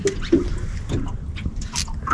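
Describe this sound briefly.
Small waves lapping and slapping against the hull of a small boat sitting still on choppy water, with scattered knocks.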